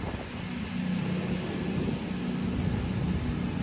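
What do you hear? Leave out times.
CrossCountry Class 220 Voyager diesel multiple unit pulling out of the platform, its underfloor diesel engines droning steadily with a low hum.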